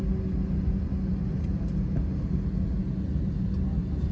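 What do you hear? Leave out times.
Airbus A321 cabin noise while taxiing: a steady low rumble from the engines and the rolling aircraft.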